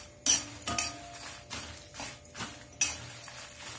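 A flat metal spatula stirring and scraping dried red chillies around a kadai, with irregular scrapes and clinks of metal on the pan. The chillies are dry-roasting and rattle crisply as they are turned.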